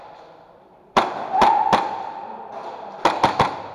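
Airsoft gunfire: sharp cracks, one about a second in, two more under a second later, then a quick run of three near the end.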